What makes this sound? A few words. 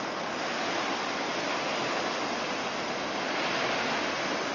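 water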